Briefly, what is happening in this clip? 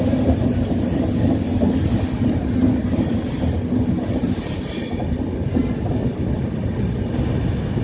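Double-decker express passenger coaches running over rails and pointwork, heard from an open coach doorway as the train arrives at a station.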